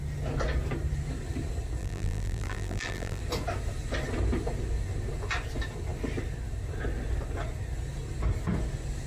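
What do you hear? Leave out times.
Scattered clicks and knocks from a Bowflex Blaze home gym being handled: its cable handles and bench knocking against the frame as the handles are taken up.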